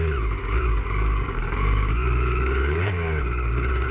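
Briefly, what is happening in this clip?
Motocross dirt bike engine revving, its pitch repeatedly rising and falling as the rider works the throttle and gears, heard close up from a camera on the bike.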